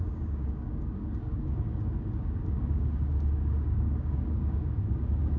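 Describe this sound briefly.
Steady low road rumble of engine and tyres inside a car's cabin as it merges onto and cruises along a freeway.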